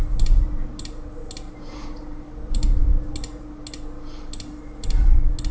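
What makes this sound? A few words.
computer mouse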